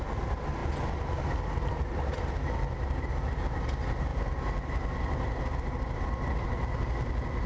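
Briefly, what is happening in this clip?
Canadian Pacific diesel locomotives running as they move slowly through the yard: a steady, heavy engine drone.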